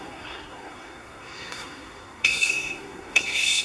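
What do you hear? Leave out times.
Someone eating from a bowl with a fork: mostly quiet while chewing a mouthful.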